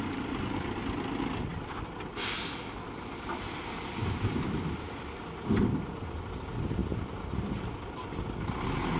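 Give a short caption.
Heavy diesel dump truck engines running.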